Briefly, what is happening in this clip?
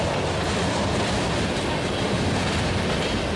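Norfolk Southern mixed freight train's cars rolling steadily past at close range: the continuous rolling noise of steel wheels on the rails, with clickety-clack over the rail joints.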